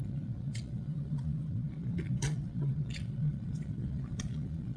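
A man chewing a mouthful of quesadilla and salad greens, with scattered short wet mouth clicks through it, over a steady low hum.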